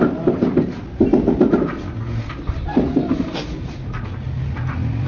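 Short, rhythmic pitched pulses for about two seconds, then a low hum and faint scraping as a wooden straightedge is drawn across a wet sand-cement mortar bed.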